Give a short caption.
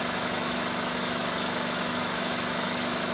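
Film projector running: a steady mechanical drone with fixed low tones, unchanging throughout.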